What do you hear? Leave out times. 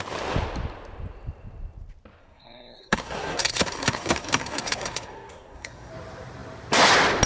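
A montage of gunfire.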